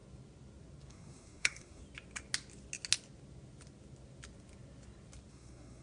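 Small handling clicks from a felt-tip marker and the object being coloured: a handful of short, sharp clicks and taps clustered about one to three seconds in. The first and last clicks are the loudest, over a steady low hum.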